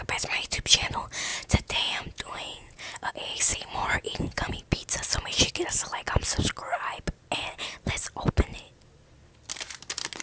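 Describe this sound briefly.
Plastic wrapper of an e.frutti gummy pizza candy package crinkling in dense, sharp crackles as it is handled right up against the microphone.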